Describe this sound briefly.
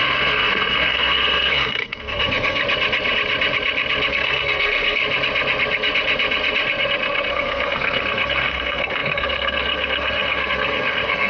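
Milling machine running.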